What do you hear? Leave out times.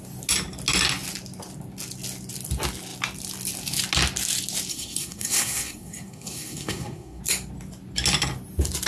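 Plastic packaging crinkling and tearing in irregular bursts, with scattered sharp clicks, over a faint steady hum.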